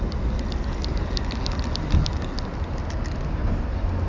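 Spinning reel being cranked to retrieve a lure, giving a run of light, irregular clicks for about three seconds over a low steady background rumble.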